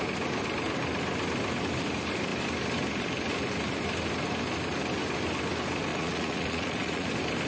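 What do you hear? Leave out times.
Sonalika DI 745 tractor's diesel engine running steadily under load while powering a drum thresher, the engine and the spinning threshing drum making one continuous, even din.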